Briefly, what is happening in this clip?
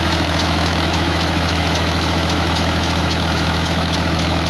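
Powertrac Euro 50 tractor's three-cylinder diesel engine running steadily while it pulls a rotavator through wet mud.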